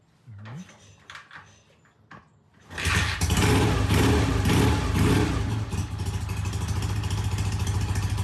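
BSA A65 Lightning 650 cc parallel-twin engine kick-started: about two and a half seconds in it fires, revs up a few times, and then settles into a steady, even idle. This is the first start after a new head gasket and a fresh carb and timing set-up, and the engine sounds good.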